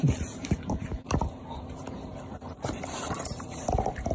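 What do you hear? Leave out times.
A dog gnawing on a hard chew bone: irregular clicks and scrapes of teeth on the chew, with a few louder bites.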